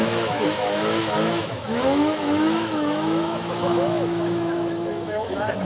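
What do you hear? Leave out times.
Mk1 Jaguar racing saloon doing a rolling burnout, its straight-six engine revving hard with the rear wheels spinning.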